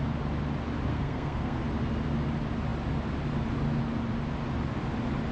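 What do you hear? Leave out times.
Steady low hum of electric trains at a station platform, with a few held low tones and no sudden events.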